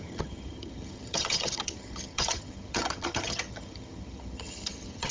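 Computer keyboard typing: keystrokes in several short quick bursts with pauses between, and a louder pair of clicks near the end.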